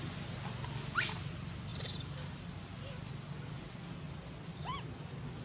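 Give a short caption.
Outdoor ambience.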